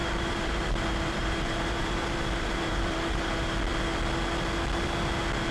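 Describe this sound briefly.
Multiplex EasyStar II RC plane's electric motor and pusher propeller running at a steady cruise throttle, a constant droning whine that holds one pitch throughout. Wind noise on the onboard camera's microphone rumbles underneath.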